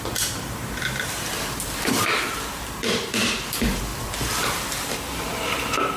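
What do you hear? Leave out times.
Hard plastic parts being handled and fitted together: irregular clicks, knocks and scrapes as a speaker assembly is pushed into a plastic tub enclosure.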